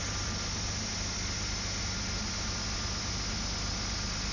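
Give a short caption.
JICHAI 500 kW biomass-gas generator set's spark-ignited gas engine running steadily at about 1000 rpm under test.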